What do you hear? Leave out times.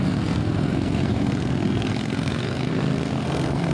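A stream of motorcycles riding past, their engines running loud and continuous, with the pitch rising and falling as individual bikes go by.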